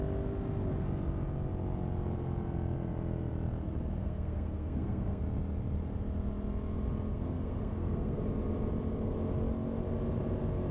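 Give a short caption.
Yamaha R1M's crossplane inline-four engine running under way.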